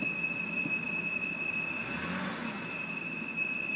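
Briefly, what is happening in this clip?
2007 BMW 328i's inline-six idling with a steady high-pitched whistle like a teapot, a sound put down to a vacuum leak and, tentatively, to the crankcase vent valve.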